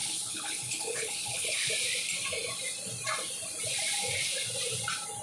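Chicken pieces and potatoes frying in spiced oil in a steel wok over a gas flame: a steady sizzle with scattered crackles and a few sharp clicks.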